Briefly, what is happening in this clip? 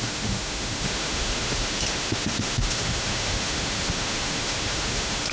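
Scattered light clicks and taps of hands handling a rubber-cased Bluetooth speaker and working a small Allen key at the screws in its sides, in irregular clusters.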